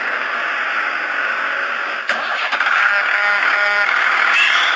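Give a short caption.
Engine running steadily.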